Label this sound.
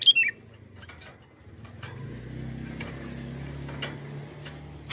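bulbul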